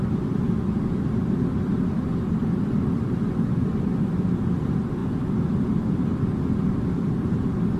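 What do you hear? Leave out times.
Steady low mechanical drone, unchanging throughout, like machinery or an air-handling unit running continuously.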